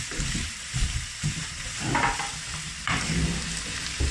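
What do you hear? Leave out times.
Beef mince and onions sizzling in a frying pan as a wooden spoon stirs them, its edge scraping and knocking against the pan at irregular moments.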